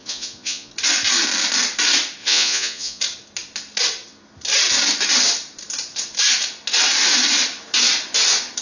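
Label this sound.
adhesive tape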